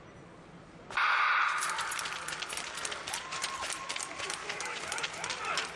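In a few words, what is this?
starting gun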